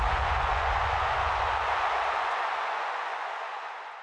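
A steady noisy wash with a low rumble underneath, both fading out; the rumble dies away about two and a half seconds in.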